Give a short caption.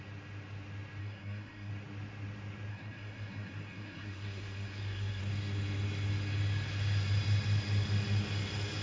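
Two zero-turn riding mowers running as they mow, a steady engine drone.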